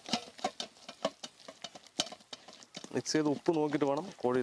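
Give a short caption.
A person talking in short phrases.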